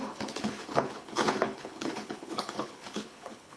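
Lid of a cardboard stethoscope box being worked open by hand: irregular scrapes, rubs and small clicks of cardboard, fading near the end.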